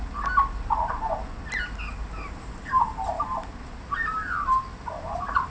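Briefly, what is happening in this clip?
Australian magpie singing: about five bursts of quick, varied warbling notes with short pauses between them.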